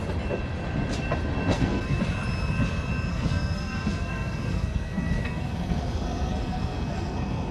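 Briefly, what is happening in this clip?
Empty open coal hopper cars rolling past, their wheels clattering rapidly.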